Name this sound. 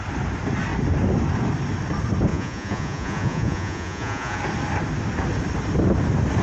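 freight train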